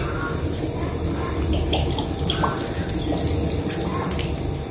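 Salty soy sauce poured from a small bottle, trickling and dripping onto chopped chilies and garlic in a ceramic dish.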